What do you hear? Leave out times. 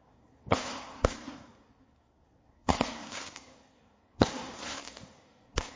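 Aerial fireworks going off in a long series of sharp bangs, each with a short fading tail.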